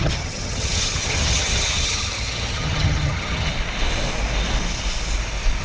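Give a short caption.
Wind buffeting the microphone of a head-mounted action camera, over the steady hiss of water spraying off a wakeboard as it is towed across a lake.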